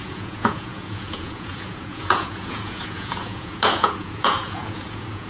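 Chicken pieces being mixed by hand in a thick batter in a ceramic dish, with about five sharp knocks as the pieces and hand hit the dish; the loudest knocks come in a quick cluster about three and a half seconds in.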